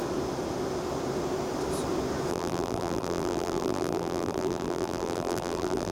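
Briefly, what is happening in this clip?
Airliner cabin noise during the descent to landing: a steady drone of engines and rushing air with a constant hum and a low rumble underneath.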